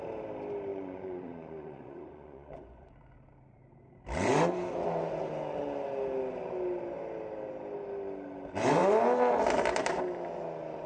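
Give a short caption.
Toyota MK5 Supra's B58 3.0-litre turbocharged straight-six revved repeatedly while standing, through a catless-downpipe Fi Exhaust valvetronic system. About six blips climb sharply and fall back to idle, with the exhaust valves closed for the first revs and open for the later ones. The burble function is off, so there is no overrun popping.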